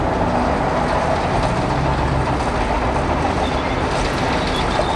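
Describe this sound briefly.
Diesel engines of heavy earthmoving machinery, a Shantui bulldozer and dump trucks, running steadily.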